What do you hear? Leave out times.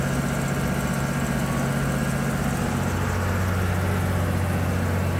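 Tractor engine running steadily, heard from inside the cab, while it pulls an airblast sprayer that is spraying, with a steady rushing hiss over the engine hum.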